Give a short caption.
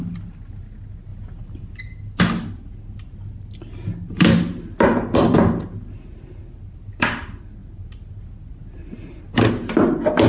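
A UK 13 A plug on a test lead being pushed into and pulled out of plastic socket outlets, with the sockets' rocker switches flicked on and off.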